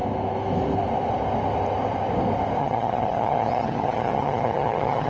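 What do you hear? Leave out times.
Interior of an SRT Red Line electric commuter train running on an elevated track.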